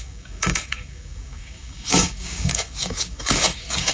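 Tarot cards being handled on a wooden table: faint clicks and light slides of the cards as they are placed and gathered, with one sharper snap about two seconds in.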